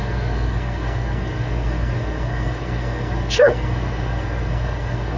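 Steady low background hum of the room, with no other sound apart from one short spoken word, "sure", about three and a half seconds in.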